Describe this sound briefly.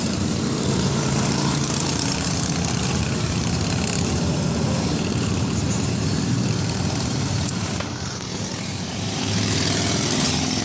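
Cruiser and touring motorcycles riding past one after another, their engines running loud and overlapping.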